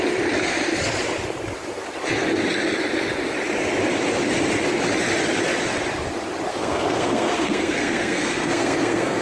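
Small sea waves breaking and washing up a sand beach, swelling and fading every few seconds, with wind on the microphone.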